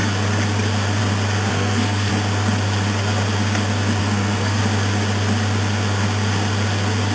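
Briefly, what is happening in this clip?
2002 Maytag Atlantis top-loading washing machine agitating a load in water: a steady motor and transmission hum with the churn of water and clothes.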